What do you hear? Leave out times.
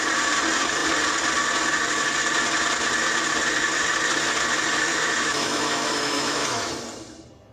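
Electric countertop blender with a glass jar running steadily, blending milk, persimmon pieces and ice cubes into a milkshake.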